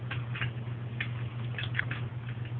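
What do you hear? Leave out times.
Bombay kittens eating from food bowls.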